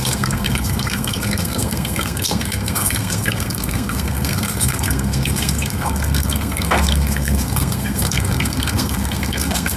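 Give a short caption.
Small tabletop decorative fountain running: water trickling from the spout into a basin in a steady patter of light drips, with an occasional sharper drop.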